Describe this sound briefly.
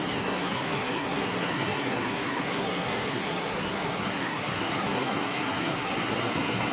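A mountain stream in flood after heavy rain: muddy floodwater rushing over and around boulders, a steady, unbroken rushing noise.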